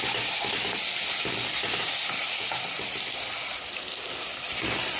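Minced chicken kofta mixture with spices frying and sizzling in a pot, a steady hiss, while a wooden spatula stirs it with faint irregular strokes.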